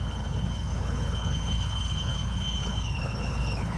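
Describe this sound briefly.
Twin 70 mm electric ducted fans of an RC A-10 jet whining in flight, their pitch stepping up and down with the throttle.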